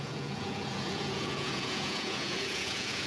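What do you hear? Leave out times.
Diesel locomotive passing close by.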